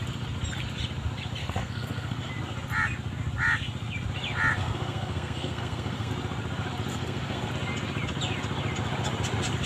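A crow cawing three times, about a second apart, over a steady low rumble, with faint chirps of small birds.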